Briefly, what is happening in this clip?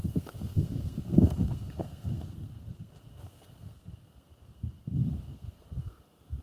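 Footsteps crunching over loose rock and dry grass on a stony lakeshore.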